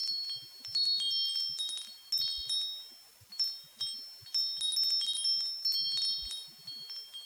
After 12 years it was time to contribute to this wonderful website. Some recordings of my mother's wind chimes.
They are wooden, metal, or plastic and i recorded them with a sm7b, focusrite preamp. unedited and unprocessed, though trimmed.
I'll try to record them all.